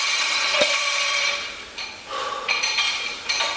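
A 50 kg barbell with bumper plates dropped to the floor: a sharp clank followed by metallic ringing from the bar, a smaller knock just under a second later, then more metallic ringing and clinking from the bar about two seconds in.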